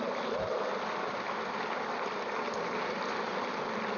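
Audience applauding: a steady spread of clapping that eases off slightly toward the end.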